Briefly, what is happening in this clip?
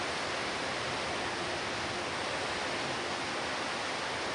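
Steady, loud hiss of torrential rain and tyre spray on a Hino Selega HD coach driving through heavy rain, with a faint engine hum underneath.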